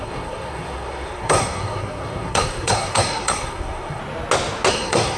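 Hammer striking a steel breaker bar used as a drift to knock the inner end of a Saab 9-5 CV axle out of the intermediate shaft. About ten sharp metal-on-metal blows: a single blow, a run of four about three a second, then a quicker run near the end.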